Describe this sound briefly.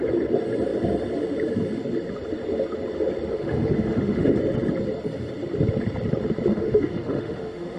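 Scuba regulator exhaust bubbles heard underwater.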